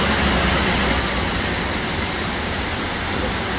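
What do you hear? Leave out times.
Steady rushing roar of Multnomah Falls, the water falling and splashing without letup.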